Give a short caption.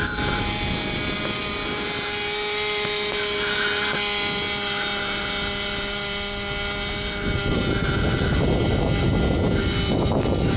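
Radio-controlled model autogyro in flight overhead, its motor giving a steady, droning note that dips slightly now and then.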